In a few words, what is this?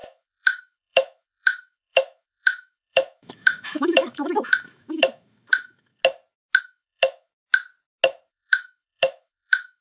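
clock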